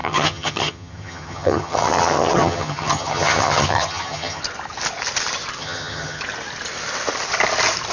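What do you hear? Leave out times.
Water splashing and trickling off a soaked elk hide as it is hauled out of a plastic soaking barrel.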